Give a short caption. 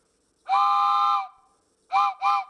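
Steam locomotive chime whistle, several notes sounding together, blown in an irregular run of short toots and longer blasts.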